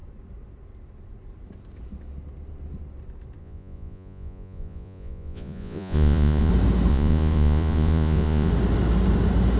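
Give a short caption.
A faint low hum that slowly grows louder.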